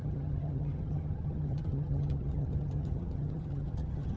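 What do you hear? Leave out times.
Steady low rumble of a car's engine and tyres, heard from inside the cabin while driving along the road.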